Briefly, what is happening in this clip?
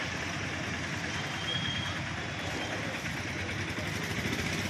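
Roadside street noise: traffic running past and people talking.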